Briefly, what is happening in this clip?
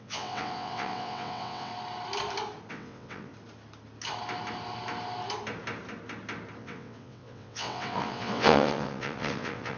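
Electric hoist motor whining in about seven short stop-start runs as it lowers a VW Beetle body onto its chassis.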